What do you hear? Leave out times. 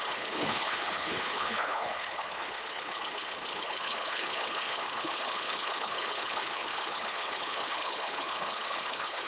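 Mitsubishi Chariot's newly installed four-cylinder engine idling on its first runs after the engine swap, under a loud, steady hiss.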